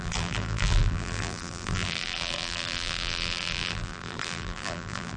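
Power-supply cable being handled and pulled through a computer case's cable opening: a sharp knock about a second in, then a rubbing scrape lasting about two seconds, and a few light clicks.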